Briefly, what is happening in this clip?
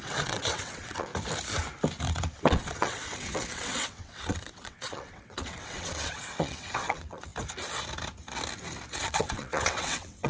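Scraping and rubbing on a corrugated steel roof as someone in a rope harness moves about on it: boots scuffing and rope and chimney pipe rubbing on the metal panels, with many sharp clicks and knocks.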